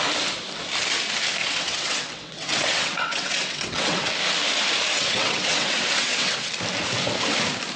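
Tissue paper rustling and crinkling as sneakers are unwrapped from a cardboard shoebox, with a few light knocks from the box being handled.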